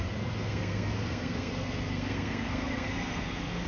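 Road traffic: a motor vehicle engine running with a steady low hum over general street noise, its pitch shifting lower near the end.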